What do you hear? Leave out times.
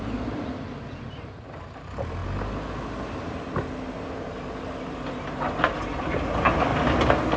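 JCB backhoe loader's diesel engine running under working load, its speed rising and falling as it works.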